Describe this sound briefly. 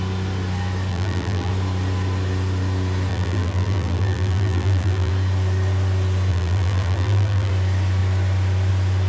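Bobcat MT100 mini skid steer's engine running steadily under throttle.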